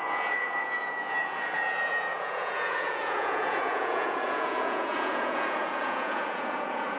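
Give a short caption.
Airbus A319 jet airliner climbing out after take-off.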